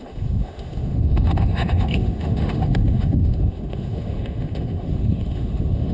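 Bicycle riding over a gravel dirt trail: a steady low rumble of wind on the microphone and tyres on the ground, with scattered small clicks and rattles from the bike and stones. It gets louder about a second in as the speed picks up.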